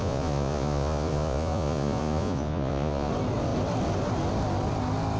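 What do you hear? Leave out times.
Dirt-track crate late model race car V8 engines running at racing speed.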